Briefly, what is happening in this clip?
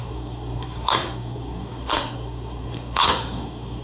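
Fingers poking into slime in a plastic tub.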